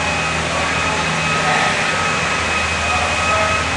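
Steady hum and hiss of a large indoor hall, its ventilation running, with a faint steady whine above it.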